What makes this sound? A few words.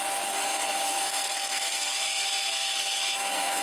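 belt sander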